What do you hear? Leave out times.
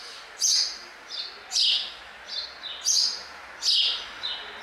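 A sparrow chirping.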